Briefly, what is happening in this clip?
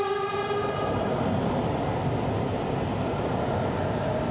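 Metro rapid-transit train approaching and passing close by a platform, growing steadily louder.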